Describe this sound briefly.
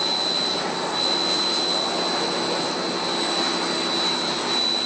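Blown film extrusion line running: a steady machine drone with a constant high-pitched whine over it.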